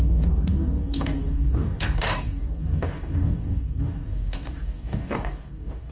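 Scissors snipping through a strip of white tape: a few sharp snips and clicks in the first couple of seconds, then lighter scattered clicks and rubs as the tape is handled and pressed to the wall, over a low background rumble.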